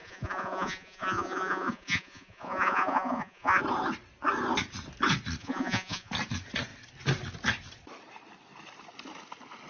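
Small long-haired dog growling and barking in repeated short bursts, stopping about eight seconds in and leaving much quieter sound.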